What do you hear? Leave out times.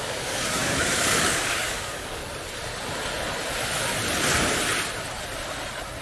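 Small sea waves breaking and washing up a sandy shore.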